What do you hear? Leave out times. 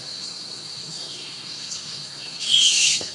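Songbirds faintly chirping.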